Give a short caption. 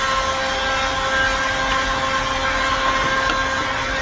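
Steady machine hum made of several constant tones over a low rumble.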